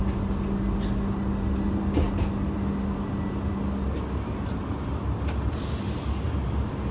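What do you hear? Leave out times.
Rumble of a passenger train running, heard inside a first-class coach, with a few faint clicks.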